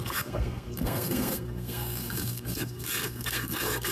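A hand rubbing and scraping a garlic bulb against the cardboard floor of a box: faint, irregular papery scratching in short bursts.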